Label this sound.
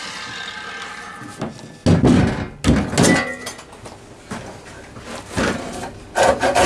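handsaw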